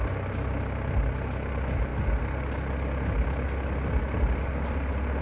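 Cessna 150's four-cylinder Continental O-200 engine and propeller running at low taxi power, a steady drone, with irregular low thumps over it.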